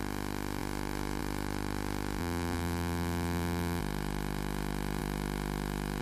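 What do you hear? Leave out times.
Steady electrical mains hum with many overtones and a hiss over it, the noise floor of a soundless archival film transfer.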